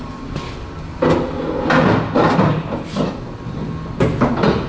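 A bent steel tube being handled and test-fitted: over a steady background hum, clattering and scraping of metal begins about a second in, followed by several sharp knocks near the end.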